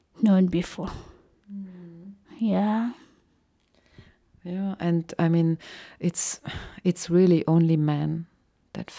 Lake View, Sinazongwe, Zambia - Theres a big difference for the women across the lake...
The interview with Nosiku Mundia was recorded shortly after her return from Binga where she accompanied Maria Ntandiyana and Cleopatra Nchite, two representatives of Sinazongwe women clubs on a visit to the women’s organisation Zubo Trust. Nosiku is still excited. As for the other two women, it was her very first international journey into unknown territory... in the interview, Nosiko reflects on her role as the record-keeper, the one who documents the event in service for the others to assist memory and for those back home so even they may learn by listening to the recordings. Here i ask her about any differences in the lives of women she may have noticed...
the entire interview with Nosiku is archived here: